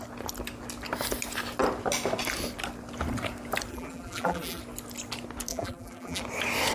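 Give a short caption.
People eating: biting and chewing, with crisp lettuce wraps crunching and chopsticks clicking on dishes.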